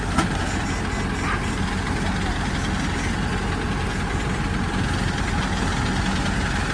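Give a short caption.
An engine running steadily, with a fast, even knock underneath.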